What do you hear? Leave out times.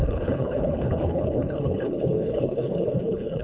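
Underwater sound in a pool: a steady low rush of water noise.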